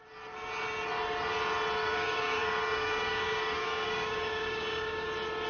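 A train horn sounding one long, steady blast of several held tones, swelling in over the first second.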